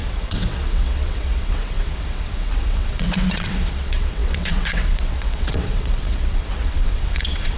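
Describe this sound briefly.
Hand screwdriver with a socket bit working small screws on a motorcycle's handlebar switch housing.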